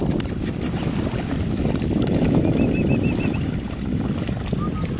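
Golden retriever puppies and their mother wading and splashing lightly in shallow lake water, under a steady low rumble of wind noise on the microphone. A short run of high chirps comes about three seconds in.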